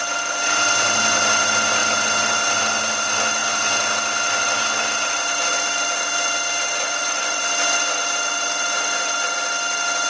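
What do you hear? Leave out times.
Milling machine running with a steady whine of several fixed tones while a 6mm carbide end mill cuts a piece of steel.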